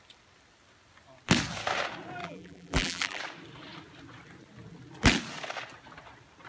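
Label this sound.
gunshot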